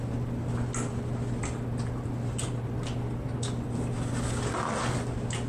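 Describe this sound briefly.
Close-miked eating: chewing, lip-smacking and wet mouth clicks from a person eating saucy barbecue ribs, scattered irregularly over a steady low hum.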